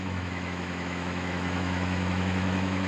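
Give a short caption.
Honda Dio scooter's single-cylinder four-stroke engine idling steadily with no load.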